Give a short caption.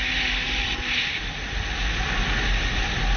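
Two-stroke Polaris snowmobile engine running at low, steady speed.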